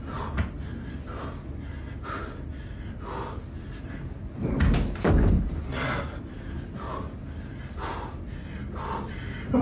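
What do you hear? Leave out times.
A person landing backflips on a bed.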